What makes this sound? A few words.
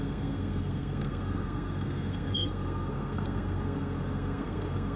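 engine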